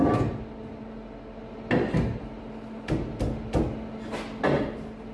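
Front bumper reinforcement bar of a BMW X3 F25 knocking and clunking against the car's front end as it is handled into place, about eight sharp knocks in irregular groups, some with a brief metallic ring.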